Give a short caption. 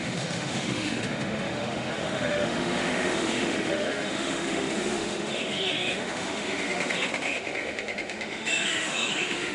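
A column of Simson two-stroke mopeds and scooters (Schwalbe and S51 types) riding past one after another, their small single-cylinder engines running together in a continuous buzz that rises and falls as each one passes.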